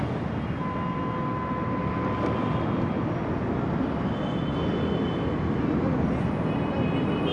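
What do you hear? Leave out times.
Fairly heavy city street traffic: a steady flow of cars, buses and trucks passing, engine and tyre noise.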